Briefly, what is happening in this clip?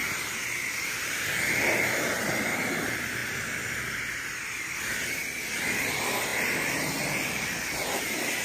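High-pressure water spraying from a car-wash wand onto a car, a steady hiss that swells and dips slightly as the spray moves.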